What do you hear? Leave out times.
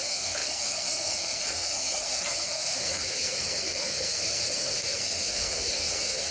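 Steady rush of a river flowing over stones, a constant hiss that does not change.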